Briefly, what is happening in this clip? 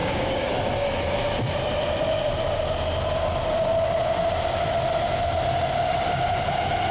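BART train heard from inside the passenger car: a steady rumble from the wheels and running gear.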